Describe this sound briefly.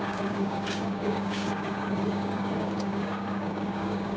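Electric dough-kneading machine running, its motor humming steadily as the hook arm turns flour and water into dough in a metal bowl.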